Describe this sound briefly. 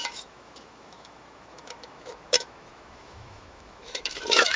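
Small hatchet chopping a hole in pond ice.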